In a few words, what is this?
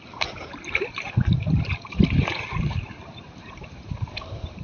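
water splashing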